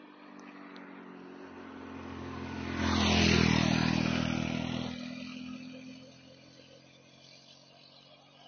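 A motor vehicle driving past: its engine grows louder over the first three seconds, is loudest about three to four seconds in, then fades away by about six seconds.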